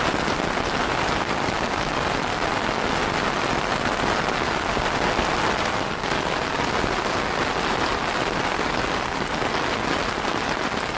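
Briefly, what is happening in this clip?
Steady rain falling on a clear plastic umbrella canopy.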